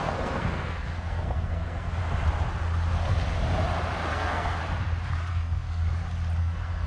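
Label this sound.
surf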